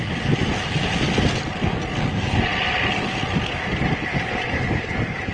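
Wind rushing over the microphone and road-bike tyres rolling on tarmac while the bike freewheels fast downhill: a loud, steady rush with gusty low buffeting.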